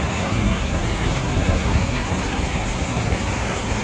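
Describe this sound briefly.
Rushing floodwater from heavy rain, a steady noisy torrent.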